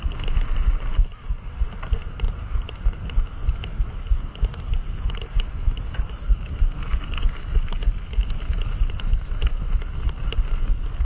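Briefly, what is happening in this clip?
Wind buffeting the microphone of a camera carried along on a mountain bike: a steady, heavy low rumble that flutters constantly.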